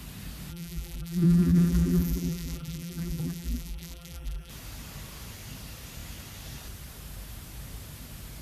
Sound effects > Natural elements and explosions
Thunder at night 01
nature, thunder-storm, storm, lightning, weather, rain, thunder, thunderstorm